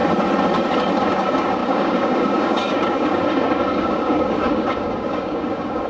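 Railway passenger coaches passing close by at speed, their wheels rumbling and clattering over the rails with a few sharp clicks. The noise fades away as the last coach goes past near the end.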